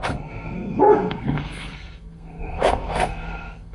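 A dog gives one short bark or yip about a second in. Around it are faint scraping from a plastic spreader working body filler (Bondo) and two sharp clicks near three seconds.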